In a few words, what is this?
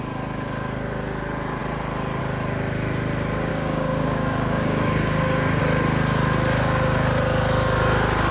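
motor vehicle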